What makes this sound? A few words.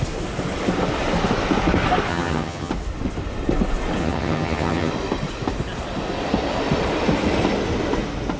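steam train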